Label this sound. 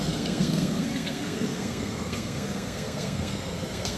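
waterfall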